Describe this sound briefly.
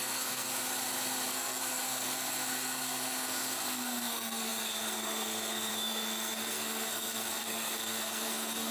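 Tool post grinder on a lathe grinding the steel taper of an R8 arbor: a steady high-pitched motor whine with a gritty grinding hiss, on a roughing cut with a freshly dressed wheel.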